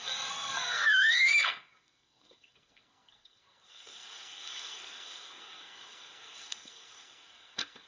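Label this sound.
drill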